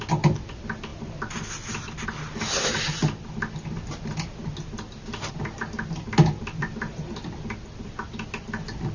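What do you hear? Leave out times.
Light, irregular clicks and taps of a screwdriver and hand tools working on the terminals of a well pump pressure switch.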